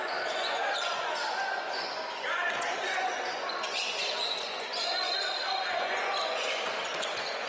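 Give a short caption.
Indoor basketball game in a large echoing gym: a basketball bouncing and players and spectators calling out.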